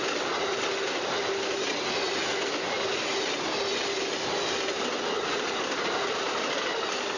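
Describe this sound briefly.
Amtrak passenger train, led by a GE Genesis diesel locomotive, passing close at speed: a loud steady rush of wheels on rail with rapid clicking over the rail joints and a steady tone underneath.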